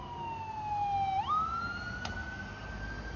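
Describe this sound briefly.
Fire engine and rescue ambulance sirens wailing in long, slow rising and falling sweeps.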